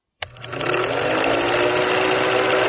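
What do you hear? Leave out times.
Film projector running: a steady mechanical clatter over a motor hum that rises briefly as it starts up.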